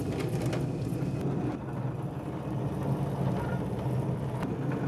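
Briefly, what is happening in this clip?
Tabletop wet grinder running steadily, its stone roller churning a batter of soaked pearl millet, idli rice and urad dal. The sound is an even motor hum with a low drone.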